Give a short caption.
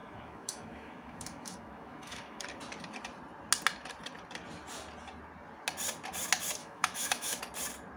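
Scattered light plastic clicks and taps from a LEGO Technic drift car being handled.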